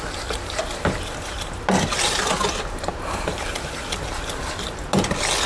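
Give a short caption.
A spoon stirring and scraping melted butter and sugar around a stainless steel pot, with a few sharper knocks against the pot, over a steady low hum.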